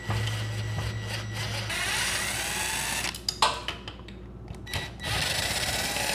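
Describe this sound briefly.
Ryobi 1/4-inch cordless impact driver backing out the valve cover bolts on a Briggs and Stratton OHV engine. It runs in several spells.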